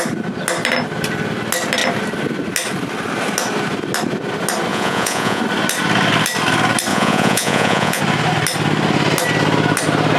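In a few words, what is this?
hammer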